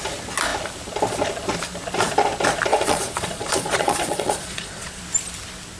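Small ink pad dabbed and rubbed onto a clear stamp on an acrylic block: quick, light, uneven tapping, with one sharper click about half a second in. The tapping stops about four seconds in.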